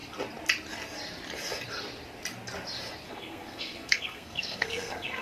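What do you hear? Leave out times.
Eating noodles with a fork and spoon: an irregular series of sharp clicks and smacks.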